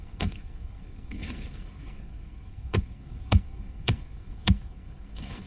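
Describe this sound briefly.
Steady high-pitched chirring of field insects.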